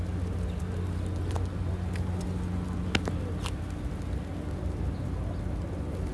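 Outdoor city ambience: a steady low hum like distant traffic, with faint scattered clicks from a flock of feral pigeons on the pavement. There is one sharper click about three seconds in.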